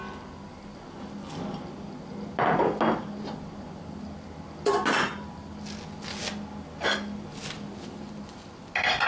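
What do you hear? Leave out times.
A stainless steel saucepan and its glass lid being handled: a series of separate metallic clinks and knocks.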